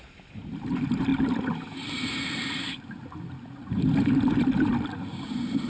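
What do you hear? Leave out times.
Scuba diver breathing underwater through a regulator.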